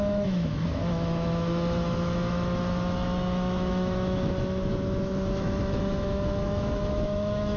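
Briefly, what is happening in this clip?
Triumph Daytona 675's inline three-cylinder engine pulling under steady acceleration on the road.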